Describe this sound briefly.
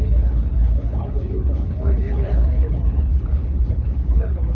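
Steady low running rumble inside a moving Vande Bharat train coach, with voices talking over it throughout.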